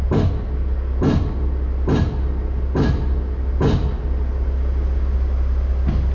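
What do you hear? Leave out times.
Diesel engine of a stationary log truck idling steadily.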